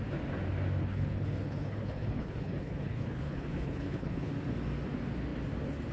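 Steady low rumble of distant city traffic, even throughout with no single passing vehicle standing out.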